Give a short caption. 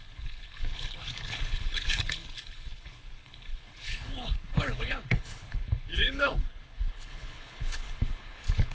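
Surf washing over a shingle beach, with wind rumbling on the microphone and scattered knocks. There is splashing as a hooked sea bass is grabbed out of the breaking waves.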